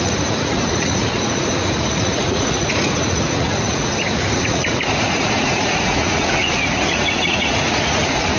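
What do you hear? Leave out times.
Outdoor ambience of insects.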